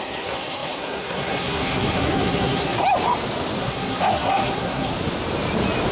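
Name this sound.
surf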